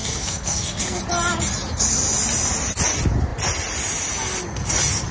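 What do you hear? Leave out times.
Aerosol spray paint can hissing as paint is sprayed onto a wall.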